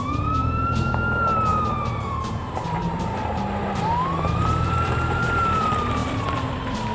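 Ambulance siren on a slow wail: two rise-and-fall cycles, each rising quickly and then falling slowly over about four seconds.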